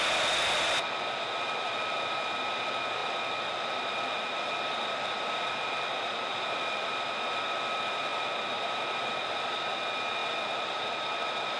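F-35's Pratt & Whitney F135 turbofan idling on the ramp: a steady jet rush with a high whine of several steady tones. About a second in, the sound turns a little quieter and less hissy.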